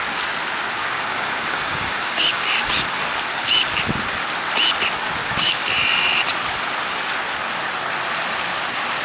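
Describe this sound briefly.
Fountain jets splashing steadily into a stone basin: an even rush of falling water.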